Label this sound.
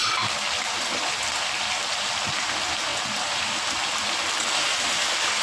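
frying food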